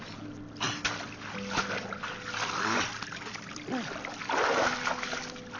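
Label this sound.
water splashing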